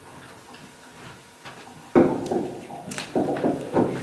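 Handling noise at a table microphone: faint ticks, then about halfway a sudden loud bump and rustling, followed by a few sharp clicks.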